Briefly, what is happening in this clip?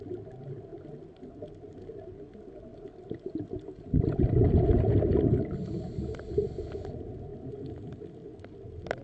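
A scuba diver breathing, heard underwater.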